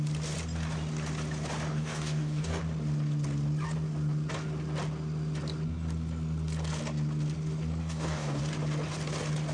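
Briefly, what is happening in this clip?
Demolition excavator's diesel engine humming steadily while its arm tears into a timber roof.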